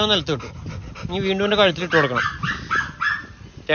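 A dog whining in a run of short high-pitched whines about two seconds in while it is petted through the cage bars, with a man talking to it.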